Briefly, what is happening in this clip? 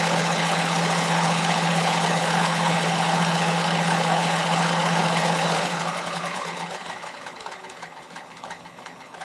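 Kenmore 158.1040 portable sewing machine stitching through fabric.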